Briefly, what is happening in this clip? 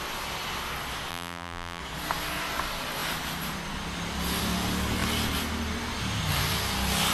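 A motor vehicle's engine running, out of view.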